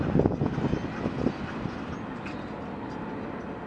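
Intermodal freight train rolling away past a grade crossing: a steady rumble of wheels on rail, with a few knocks in the first second and a half, then slowly fading.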